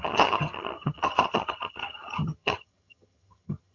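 Colored pencils clicking and clattering against one another as they are rummaged through to find one: a quick run of small clicks and rustles for a few seconds that thins out near the end.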